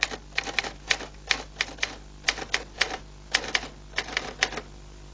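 Mechanical typewriter typing: irregular runs of sharp key strikes, with a short pause about four and a half seconds in.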